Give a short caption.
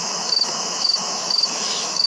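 Chirping insects.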